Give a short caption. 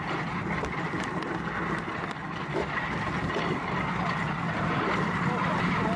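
Passenger bobsleigh running down an ice track: a steady loud rumble and scrape of the runners on the ice.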